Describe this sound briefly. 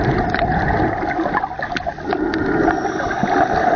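Underwater sound picked up by a submerged camera: a steady, muffled rush and gurgle of water, with a few brief higher-pitched sounds scattered through it.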